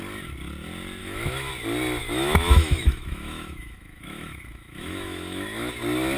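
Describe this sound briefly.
Small single-cylinder pit bike engine revving up and falling back over and over as it is ridden along a bumpy dirt trail.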